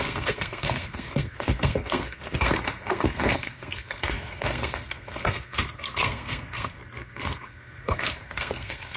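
Clear plastic binder envelope pages and vinyl pouches being handled: crinkling and rustling with many small, sharp clicks and taps, briefly pausing about seven seconds in.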